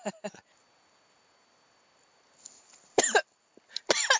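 A woman's short vocal sounds: a few brief voice sounds at the start, a single cough about three seconds in, then more short voice sounds near the end.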